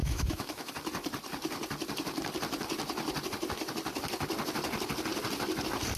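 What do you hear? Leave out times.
Water sloshing inside a plastic water bottle shaken hard by hand, with rapid rattling and crackling of the thin plastic.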